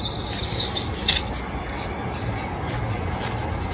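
Sidewalk chalk scratching and rubbing on concrete in a few short, quiet strokes.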